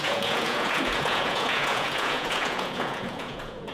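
Audience applauding, the clapping swelling through the middle and fading away near the end.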